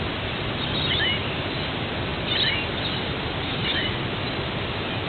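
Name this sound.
bird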